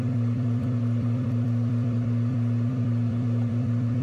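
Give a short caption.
A deep, steady hum that does not change at all.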